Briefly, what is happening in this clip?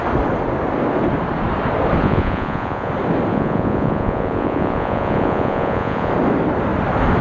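Steady, loud rush of a river in high-water flood, its whitewater rapids heard close up from the kayak, with wind buffeting the microphone.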